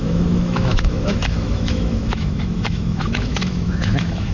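A string of sharp slaps and taps from about a second in, typical of a big mullet thrashing in a cast net, over a steady low engine hum.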